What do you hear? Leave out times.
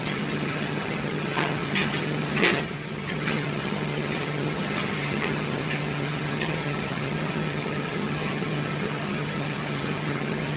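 Steady roar of a gas-fired glass furnace and glory hole reheating glass on a rod. A handful of sharp clinks and knocks from metal tools and rods are scattered through it.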